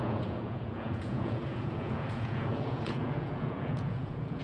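Aircraft flying overhead: a steady low rumble. About three seconds in, a single sharp click, the shot of a Silverback SRS Covert spring-powered airsoft sniper rifle.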